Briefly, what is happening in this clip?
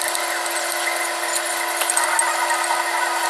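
A few light metallic clicks and clinks as a steel cam sprocket and timing chain are handled and fitted onto the camshaft.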